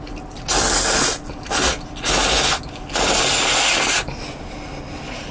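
A person slurping ramen noodles in four separate slurps, the last one the longest.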